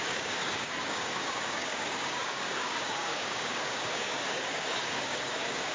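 Heavy rain pouring down, a loud, steady hiss with no breaks.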